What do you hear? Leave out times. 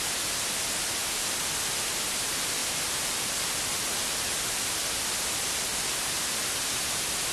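Loud, perfectly steady static hiss with no rhythm or changes, strongest in the high end, as from an audio recording fault rather than the workshop.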